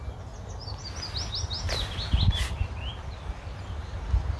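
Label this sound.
shotgun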